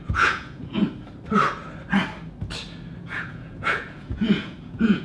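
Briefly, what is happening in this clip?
A man panting hard from high-intensity exercise.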